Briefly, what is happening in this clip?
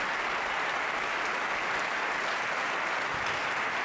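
Concert audience and orchestra applauding: steady, dense clapping with no break.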